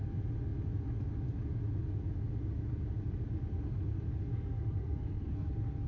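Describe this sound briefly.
A Boeing 777-300ER's GE90-115B turbofan engines at taxi power, heard from inside the cabin: a steady low rumble with a thin, steady whine above it.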